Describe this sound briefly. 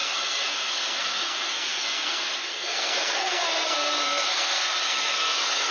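iRobot Roomba 555 robot vacuum running: the steady whirr of its vacuum motor and brushes, with a thin high whine.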